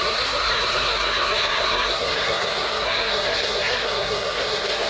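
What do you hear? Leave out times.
Loud, steady hiss like escaping steam or air, over a steady machine hum.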